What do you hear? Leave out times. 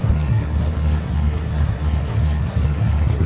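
Steady low outdoor rumble of city traffic and passing river-boat engines.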